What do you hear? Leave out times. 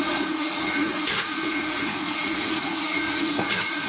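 Electric hand mixer running steadily at a constant speed, its beaters whisking beaten egg whites as the egg yolks are mixed in.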